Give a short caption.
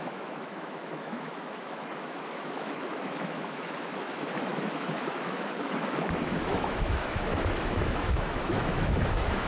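River water rushing and splashing around a canoe's hull as it runs through fast riffles, with some wind on the microphone.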